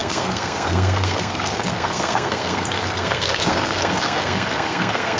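Poha and potato balls deep-frying in hot oil in a kadhai: a steady crackling sizzle that grows a little louder as more balls are dropped in.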